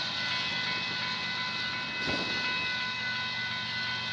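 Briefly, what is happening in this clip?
Union Pacific diesel freight train approaching.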